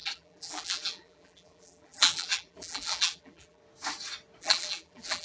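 Coriander being chopped with a knife on a cutting board: short, unevenly spaced strokes, roughly three every two seconds. A faint steady hum runs underneath.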